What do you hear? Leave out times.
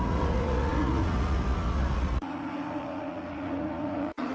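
Porsche Boxster S race car's 3.2-litre flat-six engine heard from inside the cabin, accelerating hard through the gears, its pitch climbing and dropping back at each upshift.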